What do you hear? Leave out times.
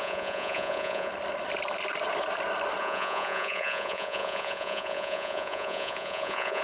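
Mountain bike ridden over a rough dirt trail: continuous rattling and clatter from the bike, broken by sharp knocks from bumps.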